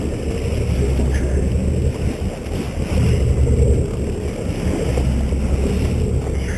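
Boat under way at sea: a steady low engine drone with wind buffeting the microphone and water rushing past the hull.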